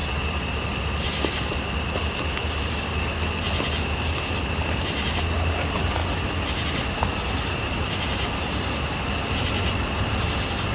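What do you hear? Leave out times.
Night chorus of insects and frogs.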